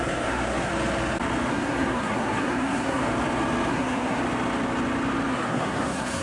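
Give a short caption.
Heavy diesel engine idling steadily.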